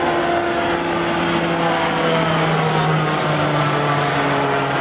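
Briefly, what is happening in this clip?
Dornier Seastar amphibian with two push-pull propellers mounted above the wing, flying a low pass.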